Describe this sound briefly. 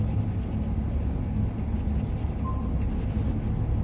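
A watch-movement sleeve held on a pegwood stick and rubbed on micron abrasive paper in rapid short strokes, a faint fine scratching, as the too-tall sleeve is taken down to height. A low steady hum runs underneath.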